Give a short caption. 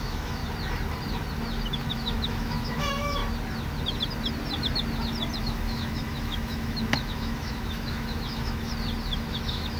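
Baby chicks peeping: a steady run of short, high cheeps that fall in pitch, with a few louder calls now and then, over a low steady hum.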